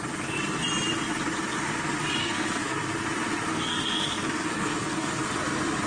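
Steady roar of the stove's gas burner heating a large iron kadai of frying oil, with a few faint, brief high chirps over it.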